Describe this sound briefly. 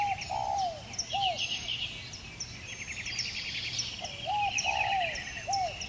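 A dense chorus of small birds chirping and singing.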